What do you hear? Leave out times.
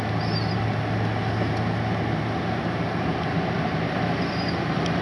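Car engine and tyre noise heard from inside the cabin while driving.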